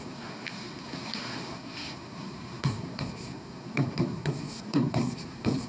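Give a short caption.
Chalk writing on a blackboard: a few faint strokes.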